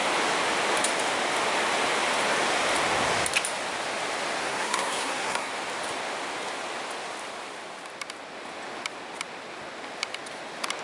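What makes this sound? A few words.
creek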